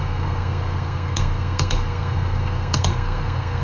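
Sharp clicks from working a computer mouse and keyboard: a single click, then two quick pairs, over a low steady hum.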